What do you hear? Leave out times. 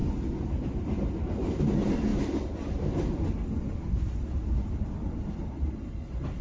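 Steady rumble of a moving passenger train heard from inside the carriage, its wheels running over the rails.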